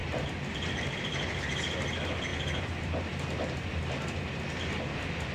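Passenger train running, heard from inside the carriage: a steady rumble of wheels on the track, with a faint high whine between about a half and two and a half seconds in.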